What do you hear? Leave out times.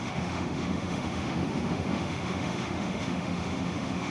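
Trailer-mounted wood chipper running steadily at working speed while it chips branches and blows the chips into a truck body, a constant engine note under an even rushing noise.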